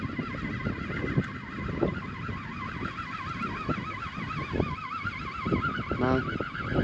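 Fishing reel being wound in: a wavering whine that rises and falls several times a second, with light knocks and rattles underneath.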